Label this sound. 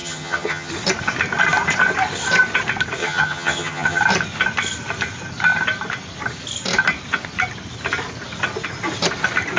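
diesel engine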